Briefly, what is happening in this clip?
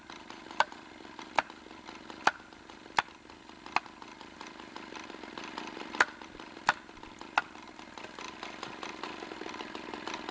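Chainsaw cutting into a tree trunk at high revs.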